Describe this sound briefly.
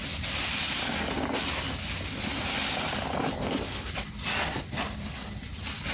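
Dense foam sponges squeezed over and over in thick soapy suds by gloved hands.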